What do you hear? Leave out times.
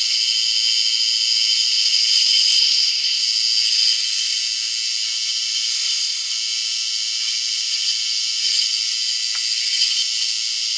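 Harbor Freight mini wood lathe running steadily with a wooden file-handle blank spinning on it, a high, even whir with no bass.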